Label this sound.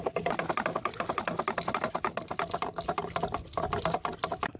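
fishing reel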